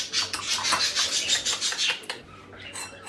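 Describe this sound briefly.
Metal spoon beating raw eggs in a ceramic bowl.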